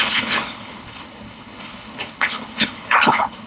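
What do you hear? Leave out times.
Pages of a picture book being turned and handled: a series of short paper rustles and flaps.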